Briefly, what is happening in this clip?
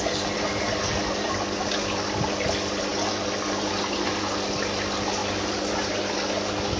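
Small submersible aquarium pump running: a steady electric hum under continuous splashing and trickling water where its outflow churns the surface.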